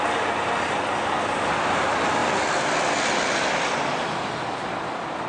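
City street traffic: a steady rush of road noise that swells about two seconds in as a bus passes close by, then eases off.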